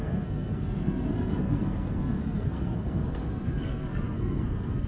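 Siemens Combino city tram passing close by on street rails: a steady low rumble of its wheels and running gear, with a thin steady high tone above it.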